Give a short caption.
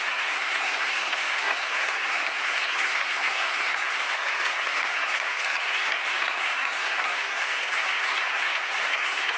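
Sustained applause from many people clapping in a large, reverberant parliamentary chamber, steady and unbroken throughout.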